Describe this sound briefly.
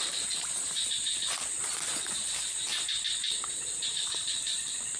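A steady, high insect chorus in tropical swamp forest, with irregular crunches and rustles of footsteps through leaf litter and brush.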